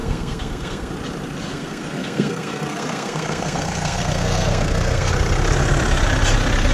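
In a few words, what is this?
van engine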